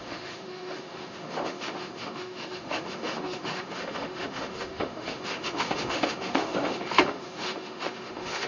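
Cloth rag rubbing over the gritty, rust-dusted painted metal top of an old electric hot plate: a dry scratchy rubbing full of small clicks and scrapes. It picks up about one and a half seconds in, with one sharper click late on.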